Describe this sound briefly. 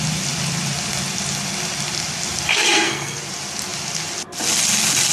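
Shallots, green chillies and spice powders sizzling in hot oil in a non-stick kadai, with a metal spatula stirring and scraping the pan.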